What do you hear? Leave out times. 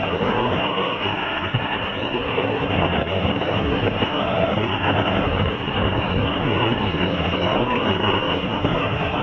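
Sea waves breaking and washing up a pebble beach, with wind buffeting the microphone.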